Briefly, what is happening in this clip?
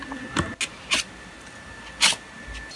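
Scattered light plastic clicks and rattles of a DJI Mavic 2 Pro drone being handled, its folding propellers and arms unfolded by hand.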